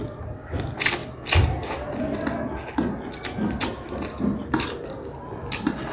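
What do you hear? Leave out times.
Close-up eating of instant fried noodles (mie goreng): slurping and chewing, with many sharp clicks scattered through it.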